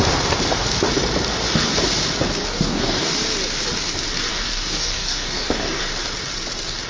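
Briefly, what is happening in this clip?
Fireworks going off.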